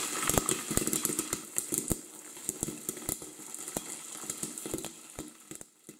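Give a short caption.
Popcorn kernels popping in a lidded pan of hot oil, faint irregular pops over a light sizzle.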